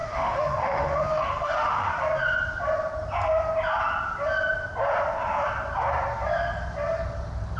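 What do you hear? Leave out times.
Pack of beagles baying on a rabbit's trail, their repeated, overlapping cries following one another without a break, the sign that the hounds are running the rabbit by scent.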